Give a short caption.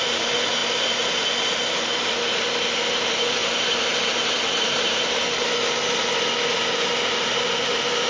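NutriBullet 900 Series blender's 900-watt motor running at full speed, blending fruit into a smoothie.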